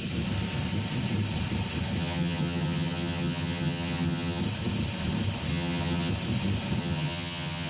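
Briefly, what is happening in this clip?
Lathe-mounted slotting attachment, driven by a worm-gear motor, running and cutting splines in a bore. A low mechanical rumble sits under a strong steady hiss from the air-and-coolant mist spray.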